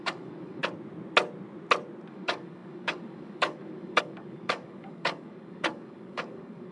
Katwijk-Aan-Zee, Nederlands - Flag in the wind
Katwijk-Aan-Zee, a flag into the wind near the Katwijkse Reddingsbrigade Post Noord.
Katwijk aan Zee, Netherlands, 29 March 2019, 16:20